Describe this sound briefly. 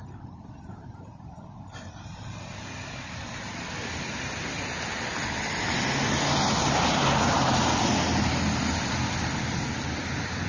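A car driving past on the street.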